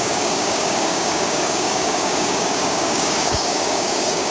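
Spring-fed mountain stream rushing over rocks, a steady, even rush of water.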